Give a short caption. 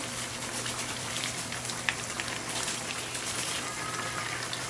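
Duck stew broth simmering in a wok: a steady bubbling crackle.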